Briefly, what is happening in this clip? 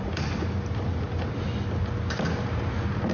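Plastic wheel-well water shield being pressed and worked into place by hand, giving a few separate clicks and knocks of plastic over a steady low hum.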